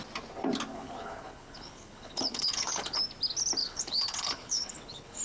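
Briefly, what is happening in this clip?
Small birds chirping and singing, with sharp metallic clicks and knocks of hand tools working on the Land Rover's bodywork fixings.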